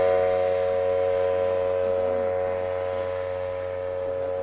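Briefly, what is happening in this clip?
Radio-controlled model tow plane's engine running at full power, pulling a scale glider up on aerotow.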